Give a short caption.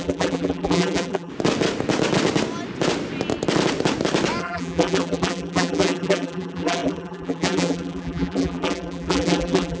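Nine Pyrofactory Uzi firework batteries firing together. A few single pops come first.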